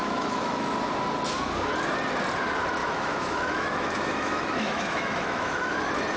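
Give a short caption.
Orion V transit bus with a CNG Detroit Diesel Series 50G engine and an Allison B400R automatic transmission, running under way.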